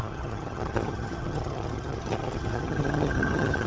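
Scooter engine running with tyre and road noise on a rough concrete lane, growing louder over the last second or so. A thin, high steady tone joins about three seconds in.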